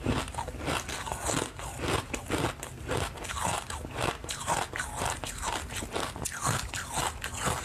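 Close-up biting and chewing of a stick of coloured powdery foam ice: crisp crunches in a steady run, two to three a second.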